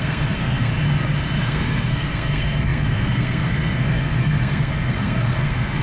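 Aircraft engines running steadily: a low drone with a faint high whine above it.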